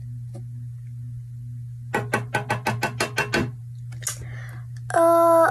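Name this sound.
tapping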